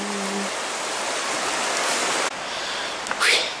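Steady hiss of a rocky river's rapids running beside the trail. The hiss drops abruptly about two and a half seconds in, and a brief burst of noise comes near the end.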